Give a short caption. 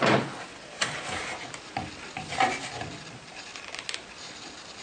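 Hand handling of a plastic sanding block and its small metal hinge brackets: scattered clicks, taps and short scraping rattles.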